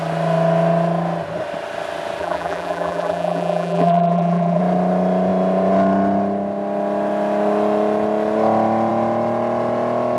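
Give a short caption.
1998 Acura NSX-T's 3.2-litre V6 through a GT lightweight aftermarket exhaust, heard close to the exhaust outlet while driving.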